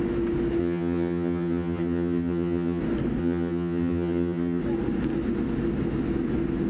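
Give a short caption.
Boeing 787-9's GEnx engines and wheels heard inside the cabin on the take-off roll: a loud, steady rumble.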